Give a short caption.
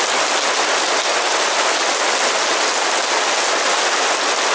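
Heavy rain falling steadily: an even hiss of many drops, with no thunder.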